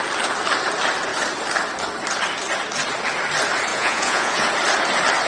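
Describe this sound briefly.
Audience applauding.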